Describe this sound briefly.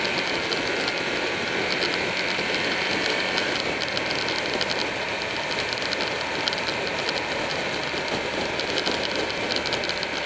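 Buell 1125R's V-twin engine running at road speed through curves, blended with steady wind rush and a fast, continuous rattling.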